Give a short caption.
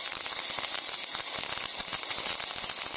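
Stick-welding arc of a 3.2 mm SuperTIT Fin rutile (6013) electrode on steel at 125 A.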